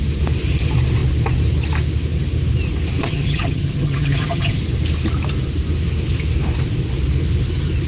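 Crickets trilling steadily on one high note over a low rumble, while a small fishing boat moves on the water with scattered light knocks and splashes; the sharpest knock comes about three seconds in.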